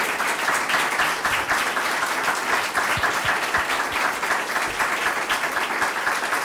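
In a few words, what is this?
audience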